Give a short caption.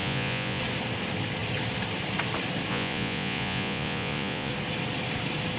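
Steady drone of a small boat's engine running as it cruises along, mixed with water and wind noise.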